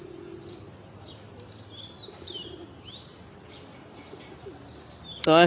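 Small birds chirping in the background, a steady run of short high chirps about three a second, some sliding up or down in pitch. A voice starts speaking near the end.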